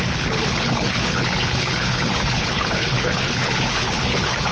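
Hot frying oil sizzling with fine, steady crackles, and oil draining from freshly deep-fried breaded cutlets held in a perforated skimmer over the fryer.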